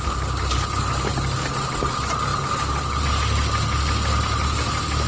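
Small live-steam model locomotive running steadily on a rolling-road stand, giving a steady hum with a few faint ticks.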